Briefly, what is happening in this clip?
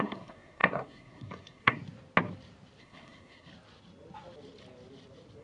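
Stone batta crushing garlic cloves on a sil, a flat stone grinding slab.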